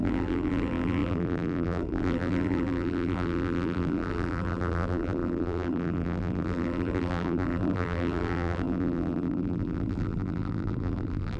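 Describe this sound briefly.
Motocross dirt bike engine revving hard and backing off again and again as it is ridden.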